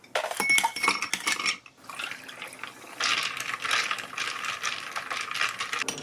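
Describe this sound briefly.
Kitchen and tableware sounds in short separate bursts. First, chopsticks stir noodles in a pan over a low steady hum.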